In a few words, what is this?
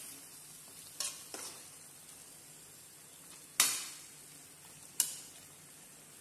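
frying pan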